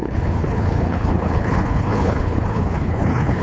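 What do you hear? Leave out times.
Yamaha XT 660Z Ténéré's single-cylinder engine running steadily while the bike is ridden, with a continuous rush of wind and road noise over it.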